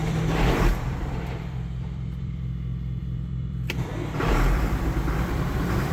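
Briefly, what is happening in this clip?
Diesel tractor engine cranked and started just after air was bled from its fuel system.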